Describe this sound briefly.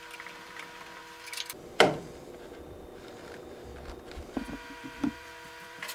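Benchtop drill press spinning a sanding drum while the edge of a curved wooden piece is pressed against it: a loud rough sanding noise over the motor's steady whine, rising and dipping as the wood is worked.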